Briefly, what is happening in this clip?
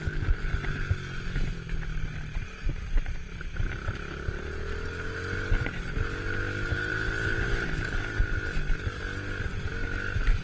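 Small four-wheeler (ATV) engine running under way, its pitch rising and falling over and over as the throttle is worked, with frequent clatter and knocks from the machine over the bumpy dirt trail and a steady high whine.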